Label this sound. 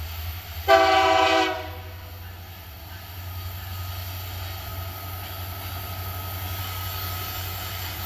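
locomotive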